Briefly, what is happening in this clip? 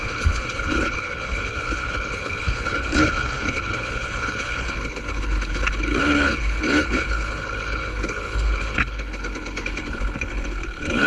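2000 Honda CR250R's single-cylinder two-stroke engine being ridden hard, revving up and falling back again and again, with a steady low wind rumble and a couple of sharp knocks from the bike over rough ground.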